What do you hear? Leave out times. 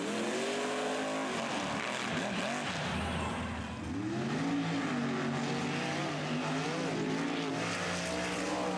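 Mega truck engines revving hard under full throttle, their pitch climbing and dropping again and again as the trucks race and slide on dirt.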